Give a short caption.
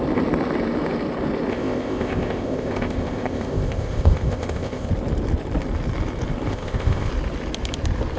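E-bike tyres rolling over a gravel track with a steady crunch and rumble, with wind on the microphone.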